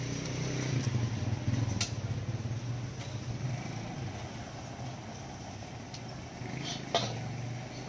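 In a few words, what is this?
gas burner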